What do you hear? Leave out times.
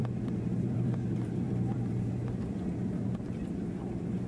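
Steady cabin noise of a Boeing 767-300ER taxiing: a constant low engine hum.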